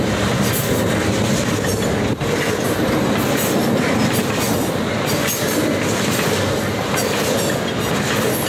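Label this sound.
freight train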